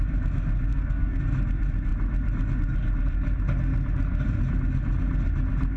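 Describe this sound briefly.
Light experimental aircraft's piston engine and propeller running steadily at low power while taxiing, heard from inside the cockpit.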